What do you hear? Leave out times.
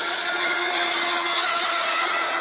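Aquacraft SV-27 radio-controlled electric boat running flat out, its electric motor and propeller giving a steady high whine with a hiss of water spray.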